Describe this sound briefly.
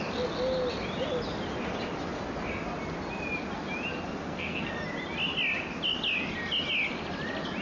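Park ambience.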